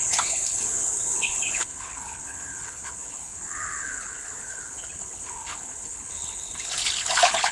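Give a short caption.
Curry gravy splashing and dripping as fish pieces and liquid are moved between clay pots, with scattered clinks and splashes. A high insect drone stops and starts several times throughout, and birds chirp.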